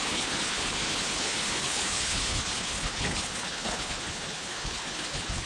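Strong mountaintop wind buffeting the microphone: a steady rushing hiss with low rumbling gusts that swell about two seconds in and again near the end.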